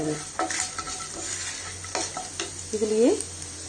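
Dals and seeds frying in hot oil in a nonstick pan, stirred with a wooden spatula: a light sizzle with a few sharp clicks from the spatula and pan.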